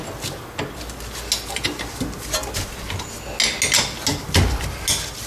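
Scattered metallic clicks and clinks of a wrench working the bolts on a rear disc brake caliper, coming more densely in the second half.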